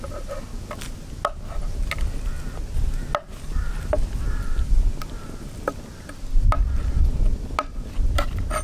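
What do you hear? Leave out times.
Broad-bladed knife chopping roots on a wooden board.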